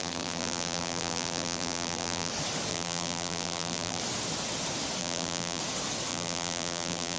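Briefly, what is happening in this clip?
A fast stream in spate rushing and splashing over rocks.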